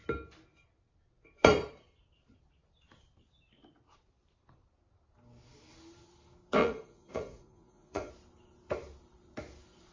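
An upside-down leather-hard clay bowl set down on a potter's wheel head with a knock. About halfway through, the electric wheel starts with a steady motor hum, and five taps follow at a steady pace as the spinning bowl is tap-centered for trimming.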